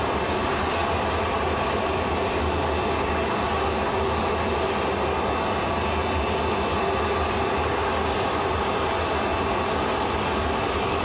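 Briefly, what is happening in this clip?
A jet turbine running steadily and loud, a constant rush of noise with a thin high whine over it.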